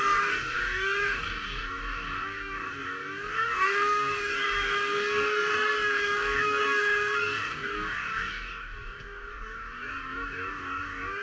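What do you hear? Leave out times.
Snowmobile engine running hard through powder snow, its pitch repeatedly rising and falling with the throttle.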